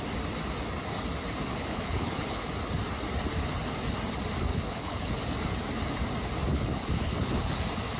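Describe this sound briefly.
Water pouring over a low weir into a churning pool, a steady low rushing roar.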